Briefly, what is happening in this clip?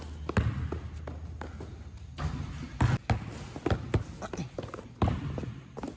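Basketball dribbled hard and fast on a plastic tile court floor: a quick, irregular run of bounces.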